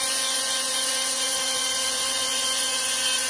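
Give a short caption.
Power grinder's abrasive wheel grinding down the weld-built-up tooth of a truck differential gear: a steady motor whine under the hiss of grinding.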